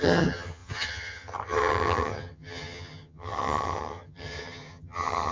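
Heavy breathing of a hiker climbing a steep trail, a loud breath about once a second: panting from the exertion of the uphill climb.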